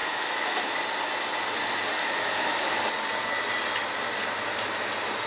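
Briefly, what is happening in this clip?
Steady whirring of an electric fan running.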